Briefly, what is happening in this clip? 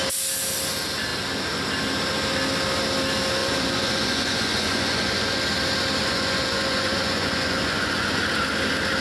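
Amtrak passenger train rolling past, its steel wheels clattering over the rails as the coaches go by, behind two GE Genesis P42DC diesel locomotives drawing away.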